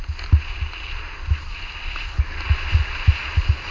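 Skis gliding over snow with a steady hiss, broken by irregular dull low thumps, about one or two a second.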